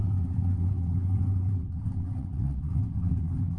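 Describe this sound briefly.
Lifted GM pickup's LS V8 with a BTR Stage 2 truck cam, active fuel management deleted, long-tube headers and a catless exhaust, idling steadily with a deep exhaust note and a slightly uneven, choppy rhythm.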